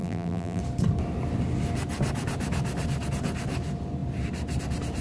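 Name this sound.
sanding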